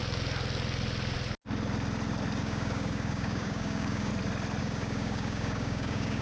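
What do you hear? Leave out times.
Longboat's motor running steadily under way.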